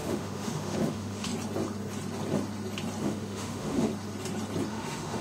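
Cookology CMDW2 tabletop dishwasher in its wash cycle: a steady low pump hum under water spraying and splashing against the dishes in uneven surges.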